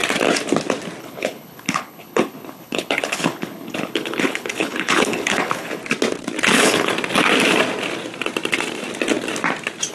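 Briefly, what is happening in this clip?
Hollow plastic ball-pit balls clicking, knocking together and clattering on a hardwood floor as a fox terrier puppy plays among them. The knocks come irregularly, with denser rattling flurries a few times.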